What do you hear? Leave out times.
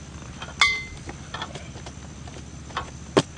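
Folding camp chairs being set up: metal frame tubes knocking and clicking, with two ringing metallic clinks and fabric rustling in between.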